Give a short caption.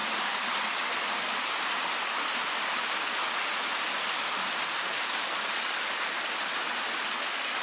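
Water pouring over rocks at a waterfall: a loud, steady rush with no break.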